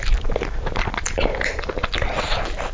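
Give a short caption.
Close-miked eating by hand: chewing with wet mouth clicks and lip smacks that come irregularly throughout. Fingers work through sticky ogbono soup and fufu between bites.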